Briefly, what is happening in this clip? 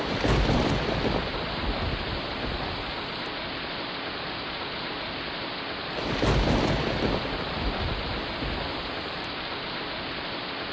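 Surf on a sandy beach: a steady wash of waves with two swells as waves break.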